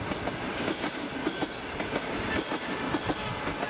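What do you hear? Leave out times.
Passenger coaches of an express train rolling past at speed, wheels clicking sharply and often over the rail joints.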